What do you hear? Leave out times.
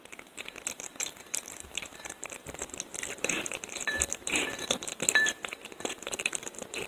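Kitten gnawing and crunching a raw chicken back: faint, irregular crunches and clicks of bone and cartilage being chewed.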